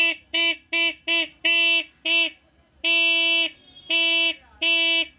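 Repaired 12-volt motorcycle disc horn beeping on one steady pitch as its wire is touched to the battery terminal. It gives about seven quick toots, then four longer blasts, the last held for about a second. The horn has been reset by tightening its adjustment nut, which the repairer says removes its hoarse rasp.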